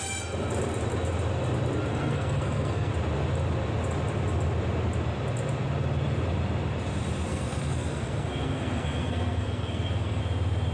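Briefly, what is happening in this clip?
TransPennine Express Class 68 diesel locomotive, with its Caterpillar V16 engine, running past with a steady, loud low drone.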